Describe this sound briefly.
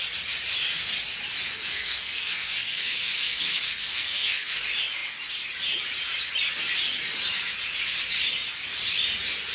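A flock of budgerigars chattering and warbling all at once, a dense, unbroken twitter of many birds.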